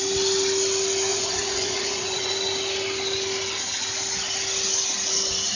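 Self-service car wash machine running, a steady motor hum with an even hiss over it.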